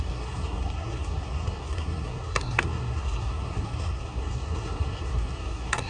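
Steady low background hum, with two faint clicks of the rice cooker's control-panel buttons being pressed about two and a half seconds in.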